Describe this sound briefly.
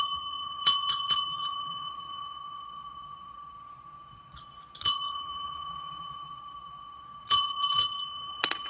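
Chrome desk service bell struck by a cat's paw, about eight dings with some in quick pairs, each ringing out clear and fading slowly.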